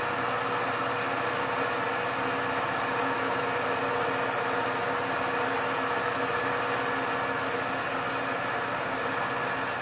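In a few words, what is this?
lathe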